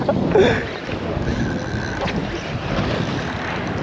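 Steady wind buffeting the microphone over surf washing against jetty rocks, with a brief voice in the first second.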